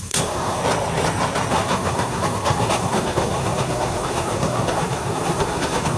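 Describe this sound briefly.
Handheld butane torch: a few faint clicks.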